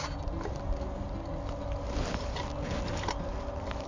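Small clicks and rustles of hands and pliers working electrical wires and wire nuts at a well pump control box, over a steady low rumble with a faint hum. The sharpest click comes just after the start.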